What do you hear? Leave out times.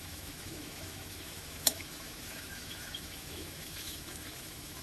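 Breaded chicken nuggets frying in oil in a pan: a steady sizzle.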